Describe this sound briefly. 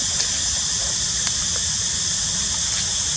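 Steady, high-pitched chorus of insects, an unbroken drone without pauses.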